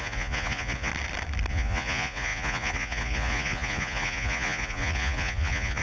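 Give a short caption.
A car driving on a wet road in heavy rain: a steady hiss of rain and tyres on wet tarmac over a low engine rumble, with many small ticks of raindrops striking.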